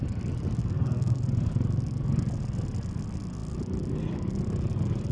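A small motorcycle engine running steadily while riding in slow traffic, with steady road and wind noise.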